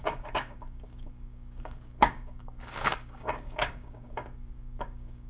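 A tarot deck being shuffled and handled by hand: irregular card snaps and rustles, busiest about two and a half seconds in.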